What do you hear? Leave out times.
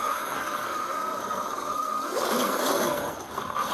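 Losi 5ive-T 1/5-scale RC truck with a Castle 2028 brushless motor on 8S, its motor and gears whining as it launches hard.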